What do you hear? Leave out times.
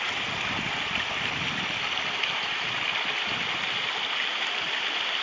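Creek water rushing steadily.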